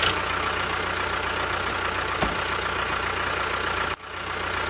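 An engine idling steadily, as for a tractor, with a single click about two and a half seconds in. About four seconds in it drops out abruptly and comes back.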